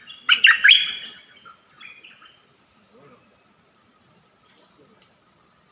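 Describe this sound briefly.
Caged decoy bulbul (merbah lekir) calling in short bursts of fast chattering notes.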